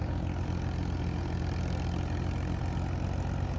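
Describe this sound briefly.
Tractor diesel engine running steadily under load, driving a National wheat thresher, with the thresher's drum and fan whirring and hissing as wheat straw is fed through.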